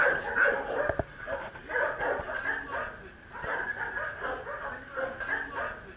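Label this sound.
dog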